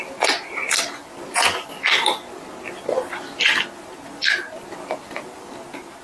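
Mouth sounds of a person biting and chewing soft chocolate-glazed doughnut and cream-filled pastry: about eight sharp, irregular smacks and clicks.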